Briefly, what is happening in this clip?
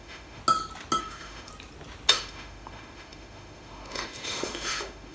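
Knife and fork clinking and scraping on a plate while cutting food, in irregular clusters of sharp clinks.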